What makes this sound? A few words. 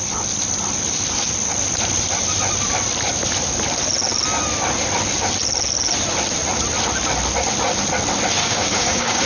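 cheetah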